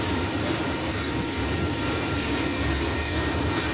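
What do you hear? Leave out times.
Double-stack intermodal train's well cars rolling past, a steady rumble of steel wheels on rail.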